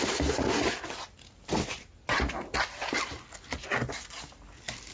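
Stiff paper postcards and cardboard album packaging rustling and sliding as they are handled and pushed aside, with irregular soft knocks.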